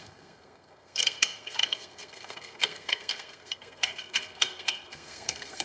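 Lug nuts being spun by hand onto the wheel studs of an aluminum wheel: irregular small metallic clicks and clinks in short clusters, starting about half a second in.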